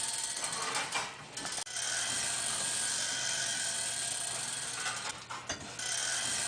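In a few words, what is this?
kinetic sculpture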